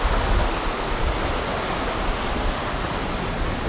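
Steady rushing of the fast Aare river flowing below the path, an even wash of water noise with some low rumble.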